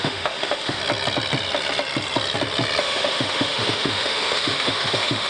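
Diesel tractor engine chugging under a heavy load, a rapid even knocking pulse at about seven beats a second, growing slightly louder as it comes closer.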